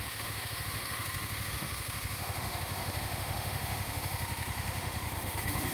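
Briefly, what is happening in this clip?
1970 Moto Guzzi Ambassador's air-cooled V-twin engine running as the motorcycle is ridden, growing gradually louder through the stretch.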